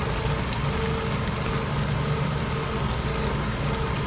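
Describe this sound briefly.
A steady machine hum and rumble, with a few light clicks of a metal ladle against the pot.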